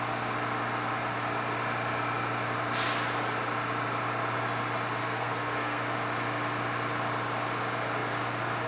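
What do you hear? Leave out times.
New York City Subway train standing at the platform with a steady electrical hum and ventilation noise.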